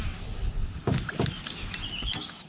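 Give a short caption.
Handling noises while fishing from a small boat.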